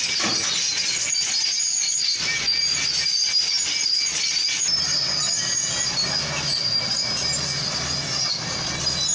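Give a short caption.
Crawler bulldozer at work: its diesel engine runs steadily while the steel tracks give off a continuous high-pitched squeal.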